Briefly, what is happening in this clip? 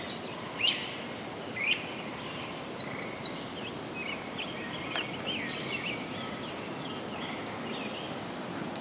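American redstart singing.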